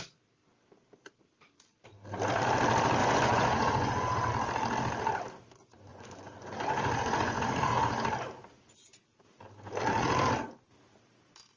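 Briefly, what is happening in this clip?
Domestic electric sewing machine stitching a pinned seam through two layers of jersey fabric in short runs.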